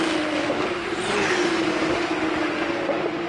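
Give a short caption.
Porsche 911 GT3 Cup (Type 992) race cars with 4.0-litre naturally aspirated flat-six engines, passing at high revs. The engine note drops in repeated steps as the cars downshift under braking.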